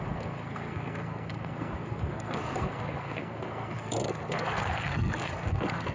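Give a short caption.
Steady wind and water noise around a small outrigger fishing boat.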